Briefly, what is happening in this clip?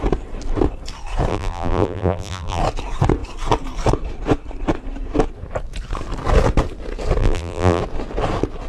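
Soft crushed white ice being bitten and chewed into a close microphone.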